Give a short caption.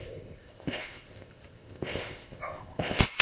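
Rifle shots fired singly and in quick pairs, about a dozen spread unevenly.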